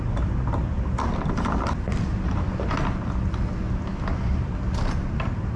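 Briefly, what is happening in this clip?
Metallic clicks and latch snaps of a newly fitted Schlage F-series tubular keyed knob being worked as the door is tried.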